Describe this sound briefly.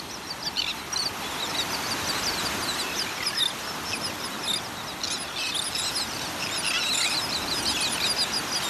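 A flock of terns and gulls calling over steady surf and wind noise, with many short, high, chattering notes and rapid strings of calls.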